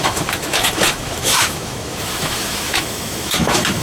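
Portable gas stove being lit: a run of clicks and knocks from its ignition knob, then the burner running with a steady faint hiss. A sharp, loud click comes about three seconds in.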